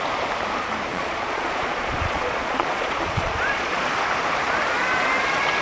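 Steady rush of a stream's running water. Near the end, a few drawn-out, high, slightly wavering tones sound over it.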